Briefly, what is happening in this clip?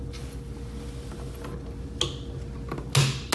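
Plastic clicks and knocks as the display cable is plugged back in and the round plastic display cover is pressed back onto the circulator pump's head: a few sharp snaps.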